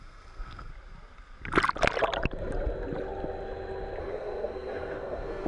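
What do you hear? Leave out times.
Water lapping around a kayak on an indoor pool.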